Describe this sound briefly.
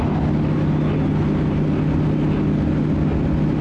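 Coach engine droning steadily at cruising speed with road and tyre noise, heard from inside the driver's cab.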